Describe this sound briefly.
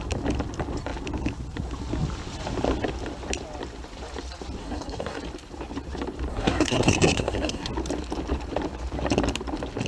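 Loose stones and gravel crunching and clicking underfoot and under wheels on a rocky track, over a steady low rumble.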